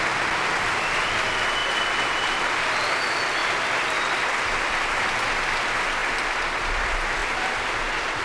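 Steady applause from a crowd clapping, a dense even patter that cuts off abruptly at the end.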